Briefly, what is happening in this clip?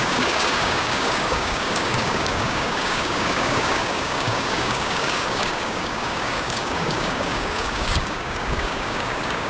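Whitewater rapids rushing and splashing around a kayak, with wind buffeting the microphone and occasional low bumps.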